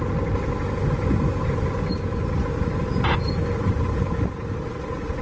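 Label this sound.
vehicle engine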